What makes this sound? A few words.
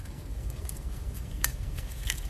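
rooster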